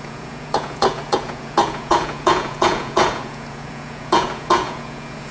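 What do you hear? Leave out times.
A metal cup knocked again and again against the rim of a stainless-steel stockpot to shake the last of the reduced cream into the soup.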